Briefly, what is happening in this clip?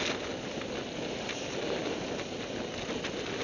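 Motorcycle riding on an open road, heard through a bike-mounted camera: a steady rush of wind buffeting the microphone, with engine and road noise underneath. A few short knocks come through now and then.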